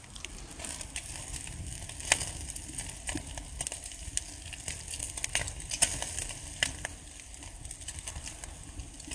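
Wood campfire crackling, with frequent sharp pops over a steady hiss.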